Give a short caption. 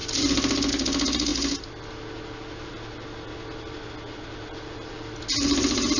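A small wooden ring pressed against a disc spinning on a wood lathe, giving a loud rapid rattling rasp in bursts as it is sanded.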